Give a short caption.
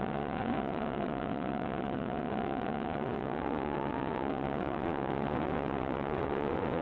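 FPV racing quadcopter's brushless motors and propellers whining at high throttle, the pitch wavering up and down as the pilot works the throttle.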